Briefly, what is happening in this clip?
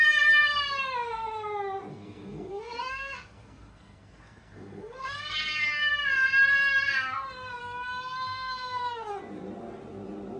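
Angry cat yowling in long drawn-out wails.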